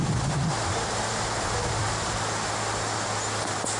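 A fiberglass measuring tape being handled over the top of a steel well casing: a brief low knock and rustle at the start, a faint steady low hum, and two light clicks near the end, over quiet outdoor background.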